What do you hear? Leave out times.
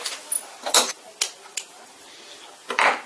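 Small metal parts and hand tools clicking and clinking against each other and the bench as small aluminium lever parts are handled and fitted together: many short, sharp clicks at irregular intervals, a few of them louder.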